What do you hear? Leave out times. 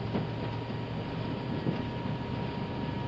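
Airbus A320neo cockpit during the takeoff roll at set takeoff thrust: a steady rush of engine and airflow noise over a low rumble.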